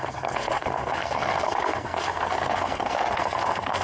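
Plastic toy dump truck loaded with bricks, dragged on a string across dry, gritty dirt: its wheels roll and scrape over the grit with dense, irregular clicking and rattling.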